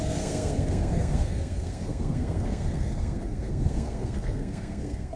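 Wind buffeting the microphone over the sea sounds around a small fishing boat on open water, a steady rumbling noise with water washing in the background.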